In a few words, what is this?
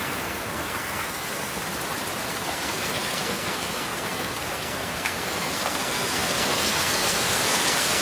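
rain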